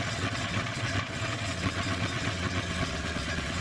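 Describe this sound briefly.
Small portable petrol generator running steadily, just after being started.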